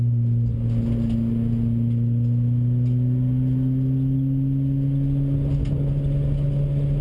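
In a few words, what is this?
car engine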